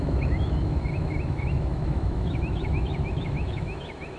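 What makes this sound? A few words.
jet airliner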